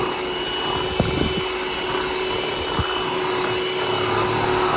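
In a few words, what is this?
hand mixer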